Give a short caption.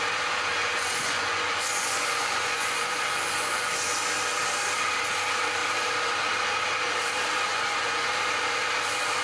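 Wood lathe running steadily with its motor hum, a wooden spindle spinning while a hand tool scrapes and rubs against the turning wood.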